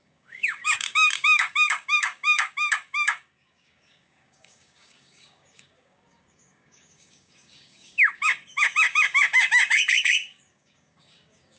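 Female Javan myna (jalak kebo) calling: two runs of rapid repeated notes, about four a second, each lasting two to three seconds, the first starting about half a second in and the second about eight seconds in.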